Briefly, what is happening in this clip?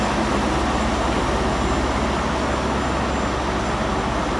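HST Class 43 power car diesel engines running at a steady rumble while the train stands at the platform.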